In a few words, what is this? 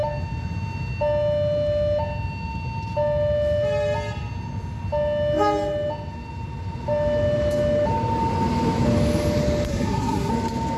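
level crossing alarm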